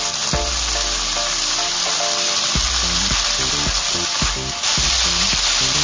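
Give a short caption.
Garlic scapes and fish cake strips sizzling in oil and soy-based sauce in a nonstick wok while being stir-fried, with frequent short taps and scrapes of a silicone spatula against the pan.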